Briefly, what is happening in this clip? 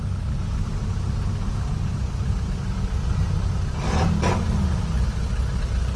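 A steady low rumble.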